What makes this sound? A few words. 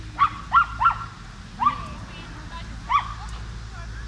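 dog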